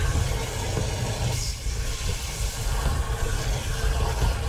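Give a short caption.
Garden hose nozzle spraying water into a motorhome's waste water tank through its cleaning hatch: a steady rush and splash of water churning in the tank, with a low rumble under it, as the tank is flushed clean.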